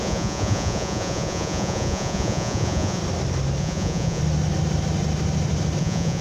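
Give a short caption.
Cessna U206F's six-cylinder piston engine and propeller heard from inside the cockpit on landing approach.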